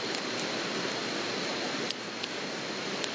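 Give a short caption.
Wood campfire burning in a fire pit, with irregular sharp crackles and pops from the burning logs, over a steady rush like flowing river water.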